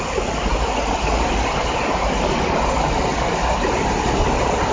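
Heavy rain hissing steadily under a low rumble that slowly grows louder: thunder rolling in after a nearby lightning strike.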